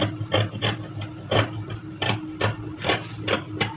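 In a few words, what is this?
scissors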